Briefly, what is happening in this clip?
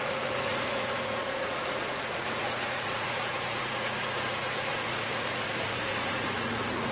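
Kohler 125RZG natural gas generator set, its GM 8.1-litre V8 engine running steadily with a constant hum.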